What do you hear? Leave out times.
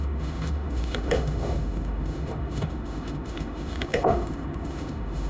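Metal spoon clinking against a ceramic bowl while mixing rice with fried egg.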